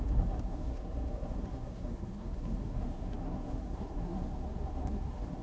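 Car driving slowly, heard from inside the cabin: a steady low engine and road rumble, with a faint steady whine that becomes plainer about halfway through.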